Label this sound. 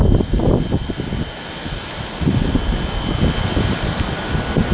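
wind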